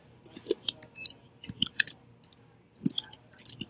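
Computer keyboard keys clicking as someone types, in quick irregular runs of keystrokes with short pauses between them.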